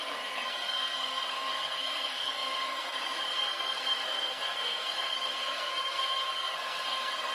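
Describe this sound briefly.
A small high-speed electric motor running steadily, a loud, even whine with a high hiss.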